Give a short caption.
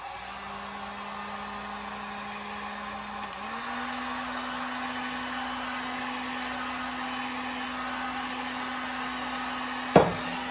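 Electric heat gun blowing steadily as it shrinks shrink wrap around a mason jar.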